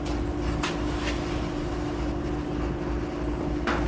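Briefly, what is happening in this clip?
A steady hum, with a few scattered light clicks and taps.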